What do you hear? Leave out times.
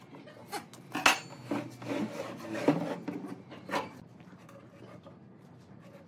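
Scattered clicks, metal clinks and wooden knocks of hand tools and boards being handled on a wooden workbench.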